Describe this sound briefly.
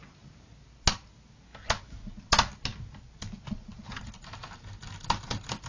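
Precision screwdriver working small screws out of the plastic bottom case of a Dell Inspiron M5010 laptop. Several bursts of rapid clicking and scratching, with single sharp clicks between them.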